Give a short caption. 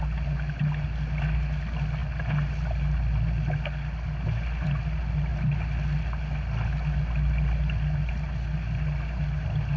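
Water rushing and splashing in a pontoon boat's churning wake, over the steady drone of its 90-horsepower outboard motor, heard from a personal watercraft towed close behind. Occasional sharp clicks sound through it.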